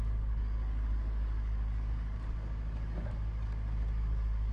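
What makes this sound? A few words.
boat engine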